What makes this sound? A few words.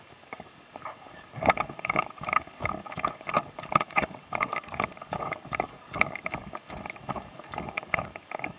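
footsteps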